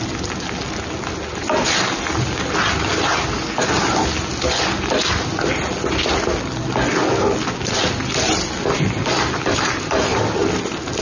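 A spatula stirring thick bread halwa in a kadai, scraping and clicking irregularly against the pan from about one and a half seconds in, as the ghee, cashews and raisins are mixed in.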